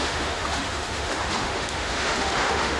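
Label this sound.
sea waves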